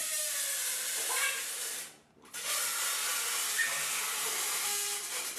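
Air hissing out of the neck of an inflated rubber balloon as it is let down. The hiss stops abruptly about one and a half seconds in, then starts again.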